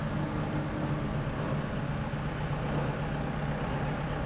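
Kubota M6060 tractor's diesel engine running steadily at low revs while it pulls the tractor slowly forward.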